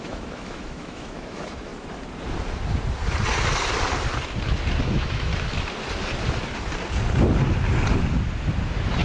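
Wind buffeting the microphone and cross-country skis hissing over snow on a fast downhill run. It grows louder about two and a half seconds in, with a brighter scraping hiss about three and a half seconds in.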